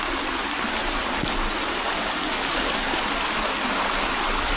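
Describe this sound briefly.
Small snowmelt stream running steadily.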